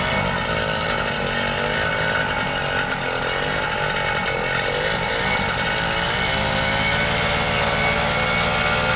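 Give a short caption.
Paramotor's two-stroke engine running on the pilot's back.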